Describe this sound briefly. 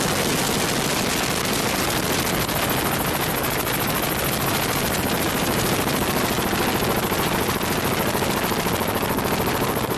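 Helicopter noise with heavy wind buffeting on the microphone from aerial filming: a loud, dense rush with a fast rattle.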